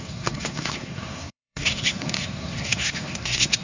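Water poured from a plastic bottle into a small camping pot of uncooked rice, with faint wet clicks. After a short break, sharp clicks and crunchy handling noises follow as hands work green chillies over the pot on a camping gas stove.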